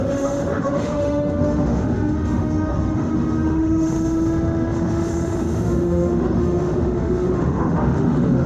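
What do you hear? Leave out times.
Onboard running noise of a SuperVia series-500 electric commuter train under way, a steady dense rumble.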